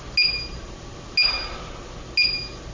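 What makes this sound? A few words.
CO2 detector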